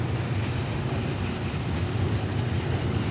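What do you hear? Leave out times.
Loaded ballast hopper wagons of a stone train rolling past on steel wheels: a steady rumble of wheels on the rails.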